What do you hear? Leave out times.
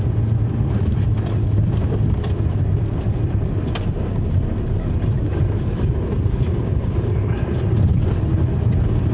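Mercedes-Benz Actros truck's diesel engine running steadily at low speed as the truck rolls slowly, heard from inside the cab as a continuous low hum.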